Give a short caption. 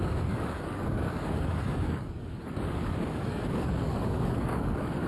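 Wind buffeting the microphone of a camera carried on a moving road bicycle.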